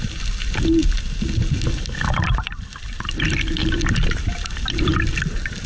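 Muffled underwater water noise picked up by a diving camera in its housing: uneven rushing and gurgling as the diver moves, with many scattered clicks and knocks.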